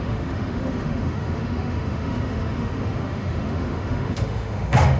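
Steady low rumble of a commercial kitchen, with a single sharp clatter about four and a half seconds in.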